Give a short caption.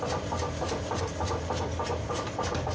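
Belt-driven mechanical power hammer running and striking a red-hot steel blank on its die in rapid, repeated blows, over the steady hum of its electric motor.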